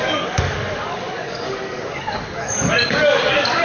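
A basketball bounces once on a hardwood gym floor about half a second in, over a murmur of spectators' voices in the gym.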